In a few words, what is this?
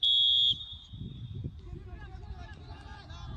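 whistle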